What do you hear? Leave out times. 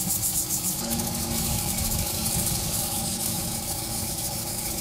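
Wood lathe running steadily while a paper towel rubs against the spinning pussy willow workpiece to apply finish. The sound changes abruptly a few times.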